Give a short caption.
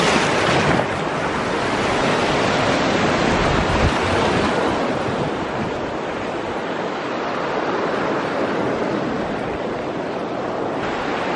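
Small surf washing in and drawing back over a shell-covered shoreline, a continuous wash that swells in several surges.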